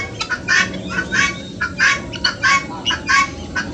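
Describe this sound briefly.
Poultry calling: a run of short, evenly spaced clucks.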